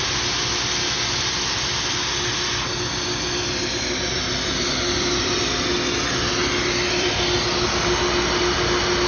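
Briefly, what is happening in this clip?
Atlas Copco GA15 20 hp electric rotary screw air compressor starting up and running steadily, with a steady hum.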